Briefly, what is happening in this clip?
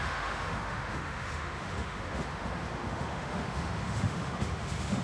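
Dresden tram running on its rails.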